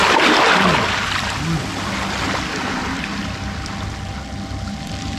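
Small waves of a calm sea washing onto a pebble beach: one wave swells and breaks about half a second in and runs back, then a quieter steady wash.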